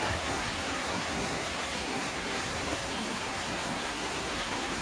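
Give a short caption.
Shallow water rushing and splashing over rocks.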